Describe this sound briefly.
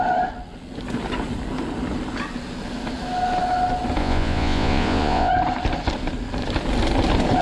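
Ibis Ripmo AF mountain bike rolling fast down dirt singletrack: continuous tyre noise on the dirt, rattle from the bike and wind on the microphone.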